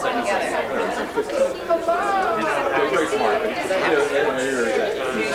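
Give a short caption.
Audience chatter: many people talking at once in overlapping conversations, none standing out.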